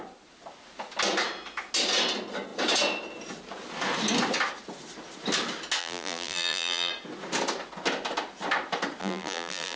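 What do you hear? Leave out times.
Cooper driving hoops down onto a wooden barrel with a hammer and hoop driver: repeated, irregular knocks of hammer on driver and hoop, with the wooden staves clattering and shifting.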